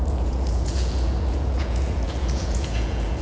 Drips inside bunker, Sm?rde, Latvia - Drips inside bunker, Tukums soviet air base
Drips inside bunker of the Tukums former soviet air base
10 March 2012